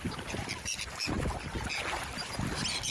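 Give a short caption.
Brown pelicans and gulls splashing and flapping as they feed in shallow water, with wind rumbling on the microphone.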